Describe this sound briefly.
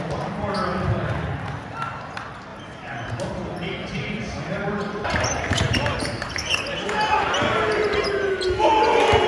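Basketball game in a large gym: the ball bouncing amid players' and spectators' shouting.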